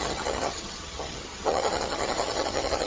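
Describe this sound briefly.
Graphite pencil shading on drawing paper.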